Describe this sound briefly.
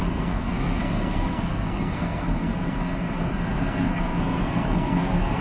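Steady road and engine noise heard from inside a moving car's cabin, swelling briefly now and then as traffic passes.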